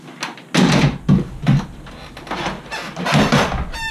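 A run of heavy thumps and knocks as things on a computer desk are handled and moved, with rustling between them and a short rising creak near the end.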